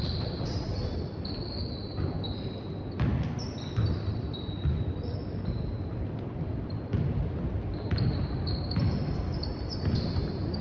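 Basketball game play: a basketball bouncing on the court floor in uneven thuds, with many short, high-pitched squeaks of players' shoes on the court.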